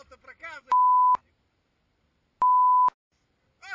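Two loud beeps of one steady pitch, each about half a second long and about a second and a half apart, starting and stopping abruptly, with the sound cut to dead silence between them: a censor bleep laid over the soundtrack.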